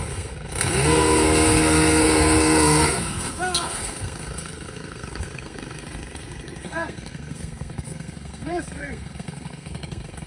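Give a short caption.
Pole saw cutting tree limbs.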